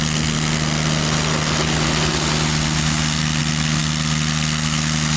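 Trailer-mounted hot-water pressure washer's 28 HP Kubota water-cooled diesel engine running at a steady speed, with an even hiss from the high-pressure spray over it.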